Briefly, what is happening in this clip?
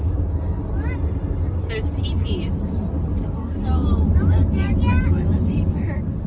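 Steady road and engine rumble inside a car driving at highway speed, with high-pitched voices talking and calling out now and then.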